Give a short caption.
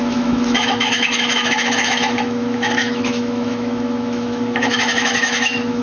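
A flat hand file rasping across a hickory axe handle in runs of back-and-forth strokes with short pauses between them, shaping the shoulder of the handle. A steady low hum runs underneath.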